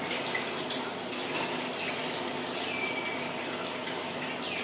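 A small animal chirping: a quick string of short, high chirps, about two a second, with one longer sweeping call near the middle.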